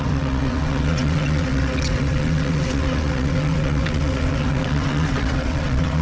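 Tow truck's diesel engine idling steadily with an even, deep hum, with a few light clicks over it.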